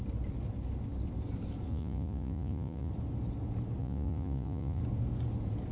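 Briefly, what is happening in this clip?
Ram 1500 pickup truck accelerating, heard from inside the cab: engine and road noise.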